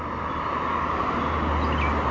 Entrelacs, France - Rossignol ferroviaire
Un rossignol chante dans un buisson entre la voie ferrée et les bords du lac du Bourget nullement effrayé par les passages de trains. Circulation des véhicules, sur la RD991 quelques instants laissés à l'expression naturelle.
France métropolitaine, France